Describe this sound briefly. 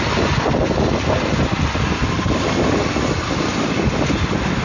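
Steady low rumble of a motorcycle on the move.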